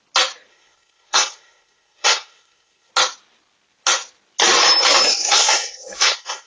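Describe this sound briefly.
Mechanical pendulum metronome ticking.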